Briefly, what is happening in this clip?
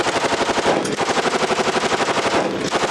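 Belt-fed light machine gun firing fully automatic.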